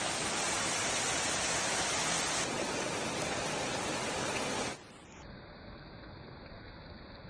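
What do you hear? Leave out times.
Creek water rushing and splashing over rocks in a small cascade, heard close up as a loud, steady rush.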